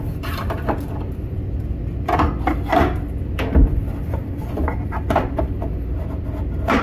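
Handling noise from an air purifier's plastic housing being turned over and pressed on a wooden table: a handful of irregular knocks and clunks, the loudest about two and a half seconds in, with light rubbing between.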